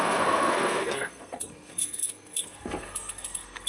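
Busy street noise that cuts off abruptly about a second in, followed by a quieter stretch with scattered light metallic clinks and jingles.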